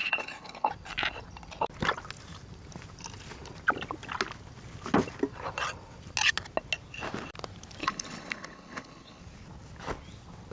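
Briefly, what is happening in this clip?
Stone mortar and pestle in use for chili sauce: irregular sharp knocks and scrapes of the pestle and a spoon against the stone.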